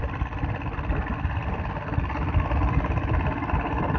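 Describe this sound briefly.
Small inboard engine of a traditional outrigger fishing boat running steadily while the boat is underway.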